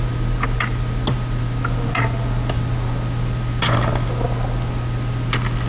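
Go stones clicking as they are set down on the board and picked out of their bowls: about a dozen short, sharp clicks at irregular spacing, the loudest about three and a half seconds in, over a steady low hum.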